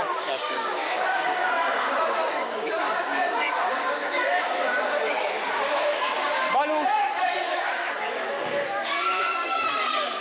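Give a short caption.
Many voices chattering and calling at once, overlapping into a steady babble that echoes around a large indoor sports hall.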